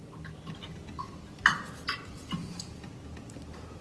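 A handful of faint, irregularly spaced clicks and taps from working a computer, the loudest a little under two seconds in.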